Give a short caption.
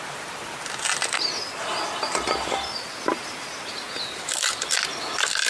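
A knife cutting carrots and potatoes on a small wooden chopping board: sharp taps and knocks at irregular intervals, some in quick runs, with pieces dropped into a cast-iron dutch oven.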